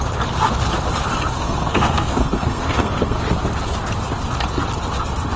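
Dogs' paws scrabbling and crunching on pea gravel as several dogs run around, a dense irregular patter of small clicks over a low rumble.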